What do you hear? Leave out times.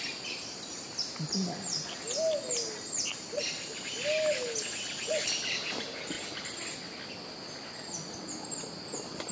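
Amazon rainforest birds calling over a steady drone of insects.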